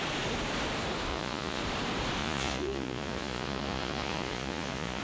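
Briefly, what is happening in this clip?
Whitewater rapids rushing steadily around a kayak, heard close up from the paddler's point of view, with some wind on the microphone.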